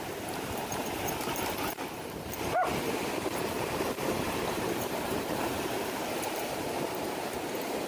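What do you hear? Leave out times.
Ocean surf breaking and washing up the sand.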